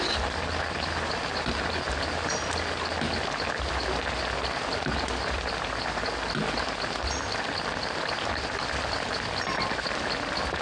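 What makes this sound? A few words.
frying food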